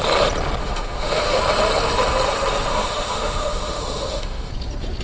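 Electric ride-on motor whining steadily over the rumble of tyres on stone pavers. The whine sags slightly in pitch and cuts off about four seconds in.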